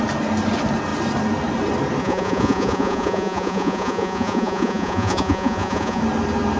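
SNAT 1 kW 24 V toroidal pure sine wave inverter humming steadily while switched on, with a single sharp click about four and a half seconds in as a button on its front panel is pressed.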